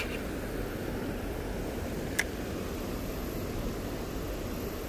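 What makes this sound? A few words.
dam water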